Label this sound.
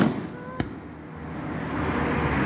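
fireworks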